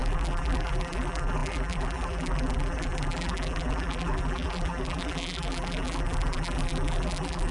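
Wind blowing across an open grain field, with gusts rumbling on the microphone about half a second in and again around six and a half seconds in.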